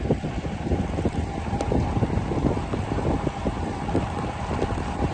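Wind buffeting a phone's microphone on a bicycle ridden fast: a loud, gusting rumble.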